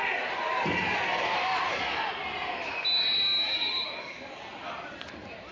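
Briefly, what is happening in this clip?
Overlapping shouts and chatter of spectators and players at an outdoor youth football game.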